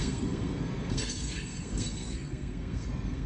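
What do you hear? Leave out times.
Freight train cars rolling past close by: a steady rumble and clatter of steel wheels on the rails.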